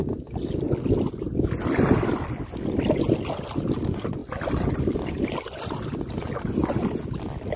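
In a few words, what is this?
wind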